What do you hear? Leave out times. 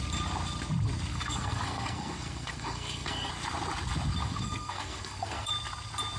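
A water buffalo pulling a plough through a wet, muddy rice paddy: steps and the plough working in soft mud.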